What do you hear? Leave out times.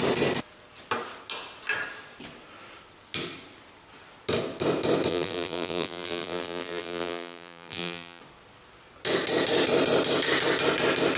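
Ball-peen hammer rapidly striking a thin sheet-metal repair panel clamped in a bench vise, shaping it over the jaws.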